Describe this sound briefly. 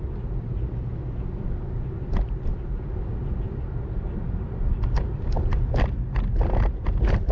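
Steady low rumble and rushing noise from riding a bicycle with a handlebar-mounted action camera, with a few sharp clicks and knocks.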